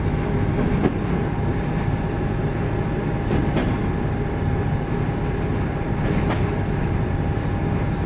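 Train running steadily along the track, heard from on board: a dense rumble with a steady whine and three sharp clicks about every three seconds, typical of wheels passing over rail joints.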